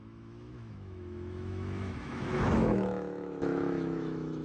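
Mercedes C63 AMG's V8 engine accelerating hard toward and past, growing louder to a peak with a rush of tyre and wind noise near three seconds in, then drawing away as it fades.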